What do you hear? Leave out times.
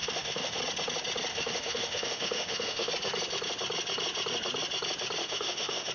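Home-built vertical single-cylinder live steam engine running steadily on boiler steam, its exhaust chuffing in rapid, even beats over a constant steam hiss and the clatter of its moving parts.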